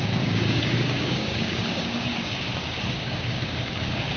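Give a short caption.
Motorcycles and cars driving through floodwater in heavy rain: engines running and tyres splashing through standing water over a steady rush of rain.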